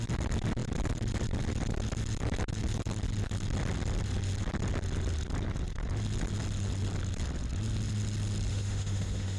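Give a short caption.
Heavy wind buffeting on an uncovered camera microphone on a moving Yamaha FZ1 motorcycle, with the bike's inline-four engine running underneath.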